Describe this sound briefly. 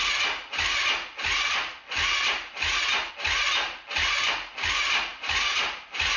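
2005 Yamaha YFZ450's electric starter cranking its single-cylinder four-stroke engine without it firing.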